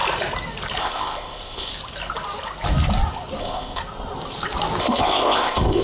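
Lake water splashing and dripping against a stand-up paddleboard as a person shifts her weight on it, irregular and loudest a little past halfway, with a couple of brief low thuds.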